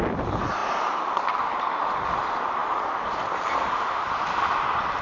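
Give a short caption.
Ice hockey play heard from on the ice: skate blades scraping and carving the ice, with scattered sharp clacks of sticks and puck.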